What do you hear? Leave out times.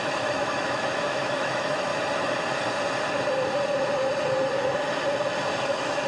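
Gas torch burning with a steady hiss and a held hum, its blue flame heating a motorcycle shift shaft joint in a lathe chuck so the tight-fitting parts can be pushed together.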